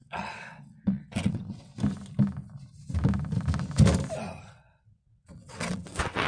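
A run of knocks and thunks, as of things being handled and set down, over a low steady hum; the knocking stops for a moment about four and a half seconds in, then starts again.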